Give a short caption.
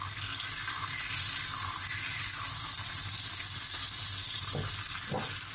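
Bacon strips frying in a nonstick frying pan: a steady sizzling hiss with fine crackling.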